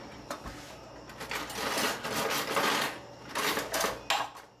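Metal cutlery clattering and rattling in a kitchen drawer as a fork is picked out, with a few sharp clicks at first, a long rattle, and several short clatters near the end.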